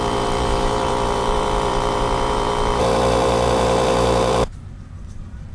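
Portable 12-volt jump-starter compressor (JF.EGWO 4000A) running as it inflates a fat e-bike tyre. It gives a steady mechanical hum whose note shifts slightly about two and a half seconds in, then cuts off suddenly about four and a half seconds in.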